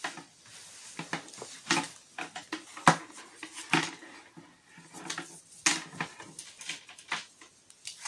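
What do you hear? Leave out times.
Handling noise: irregular clicks, knocks and rustles as a charger cable, its plug and the meter leads are moved about on a wooden table.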